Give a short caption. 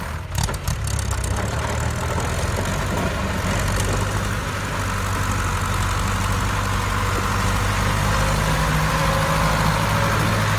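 Ford farm tractor engine running steadily under load as the tractor pushes through dry brush with its front blade.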